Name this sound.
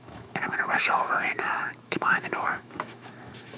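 whispering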